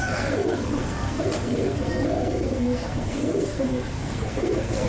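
Domestic pigeons cooing: a continuous run of low, wavering coos that rise and fall in pitch.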